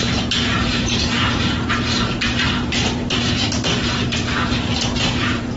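A cat's claws scratching and tapping at the plastic water tank of a teardrop humidifier, in short, irregular scratchy strokes over a faint steady low hum.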